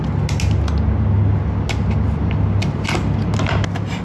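A plastic sausage packet crinkling and crackling as a ceramic knife slits it open, then sharp knife taps on a bamboo cutting board, the two loudest about three seconds in and half a second apart, over a steady low hum.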